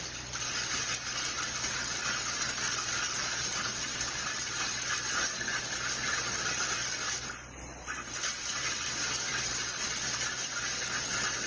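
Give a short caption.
Excavator-mounted hydraulic drum cutter milling a concrete wall: a loud, steady grinding and rattling of its rotating pick drum against the concrete, over the excavator's engine running.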